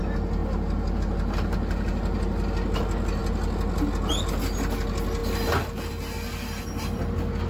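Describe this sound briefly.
Passenger train coach rolling slowly out of a station, heard from an open window: a steady rumble of the wheels on the rails.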